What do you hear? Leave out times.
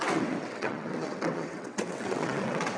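Skateboard wheels rolling over plywood ramps, with a string of sharp clacks and thuds as boards hit and land on the wood, about seven of them.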